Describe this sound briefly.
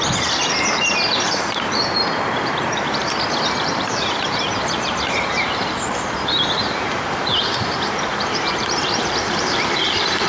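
Birds singing over a steady background hiss, with a few sharp clicks.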